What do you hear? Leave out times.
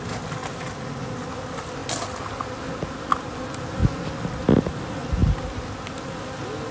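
Honeybees buzzing around opened wooden hive boxes: a steady, faint hum, with a few soft knocks and thumps.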